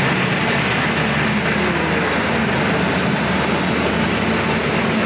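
Heavy machinery running inside the Kapal Keruk Bangka 2 tin-mining dredge: a loud, steady mechanical din with a low hum underneath.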